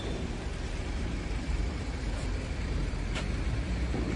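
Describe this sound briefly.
Steady low rumble of an idling vehicle engine.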